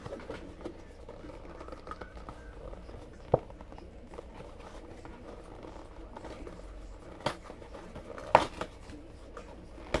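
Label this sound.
card packs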